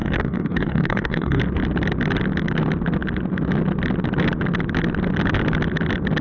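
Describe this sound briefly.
Loud, steady rush of wind on a bike-mounted camera's microphone, mixed with road-bike tyre noise, while riding at speed in a group.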